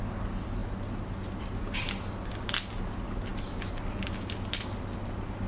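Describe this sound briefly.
Cooked crab and shrimp shells cracking and snapping as they are pulled apart by hand, with wet, sauce-covered squishing and eating sounds between the cracks. A steady low hum runs underneath.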